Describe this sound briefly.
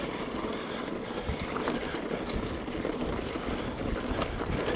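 Mountain bike riding over a rough, stony dirt trail. The tyres make a steady rolling rush, with frequent small knocks and clatters from the bike over the bumps.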